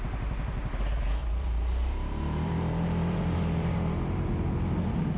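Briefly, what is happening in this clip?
Suzuki Burgman AN400 maxi-scooter's single-cylinder engine running on the move over a steady rushing noise.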